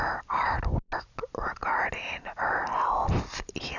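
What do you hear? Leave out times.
Unintelligible ASMR whispering close to the microphone, breathed into a cupped hand and a rhinestone-covered box held at the lips, with many sharp mouth clicks.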